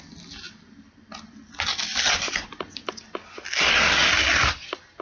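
A cardboard shipping box being opened by hand: crinkling and clicking of packaging about two seconds in, then a loud rip of packaging lasting about a second near four seconds in.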